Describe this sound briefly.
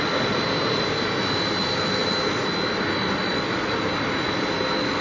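Fine wire drawing machine with annealer running: a steady, loud mechanical hiss and hum with a constant high whine over it.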